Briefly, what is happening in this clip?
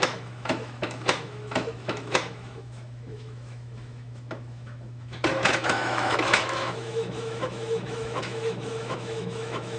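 Canon Pixma TS3720 inkjet printer making a copy, its first job after setup.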